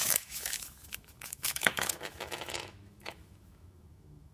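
A small parts packet being torn open and crinkled by hand to unpack a new sealing ring for a differential plug, crackling for about three seconds, then quieter with a couple of faint clicks.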